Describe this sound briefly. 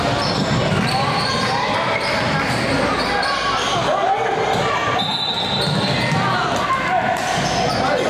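Basketball bouncing on a hardwood gym floor during play, among the echoing voices of players and spectators in the gymnasium.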